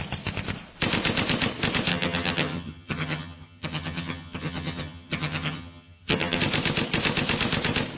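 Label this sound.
machine gun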